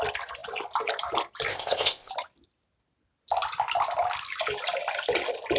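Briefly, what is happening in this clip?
Bathroom sink tap running, its stream splashing onto a large water balloon and into the basin.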